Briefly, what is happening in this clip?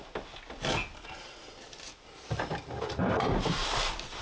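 Hand woodworking.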